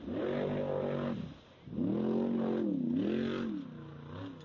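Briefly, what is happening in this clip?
Off-road racing buggy's engine revving hard.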